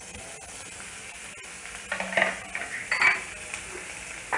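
Chopped onions sizzling in hot oil in a metal kadai with tempered mustard seeds, urad dal and curry leaves, a steady frying hiss. A few scrapes and clinks against the pan come about two to three and a half seconds in, and once more near the end.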